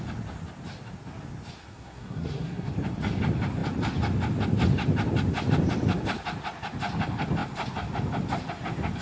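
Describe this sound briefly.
Steam locomotive working a train past, its exhaust beats coming in a steady rhythm that grows louder and quicker as it nears, with the wheels clicking over the rails.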